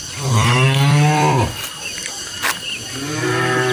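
Young Limousin-type cattle mooing twice: a loud call of about a second and a half, then a quieter, longer call starting near the three-second mark.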